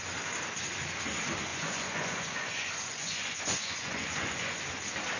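Two-cavity PET stretch blow molding machine running with a steady hiss, and one sharp blast about three and a half seconds in.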